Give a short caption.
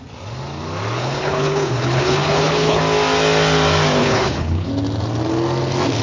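Drag-race car engine at full throttle.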